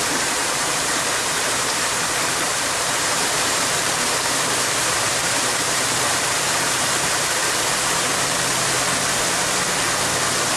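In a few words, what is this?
fountain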